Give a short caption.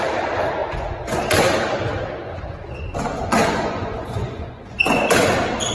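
A squash rally.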